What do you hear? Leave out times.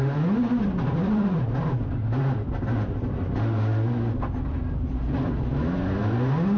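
Škoda Fabia Rally2 Evo's turbocharged 1.6-litre four-cylinder engine heard from inside the cabin, revving up and dropping again and again as the car is driven hard through the low gears between corners.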